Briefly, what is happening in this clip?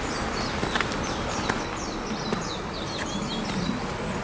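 Outdoor ambience with small birds chirping and warbling in the background, soft footsteps, and a few sharp clicks.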